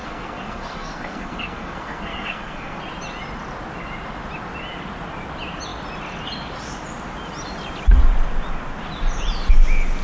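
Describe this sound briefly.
Small birds chirping over a faint steady outdoor hiss.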